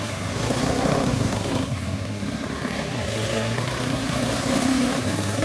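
Suzuki DR-Z400 dirt bike's single-cylinder four-stroke engine running steadily as the bike rides through a shallow river, with water splashing and spraying off the wheels.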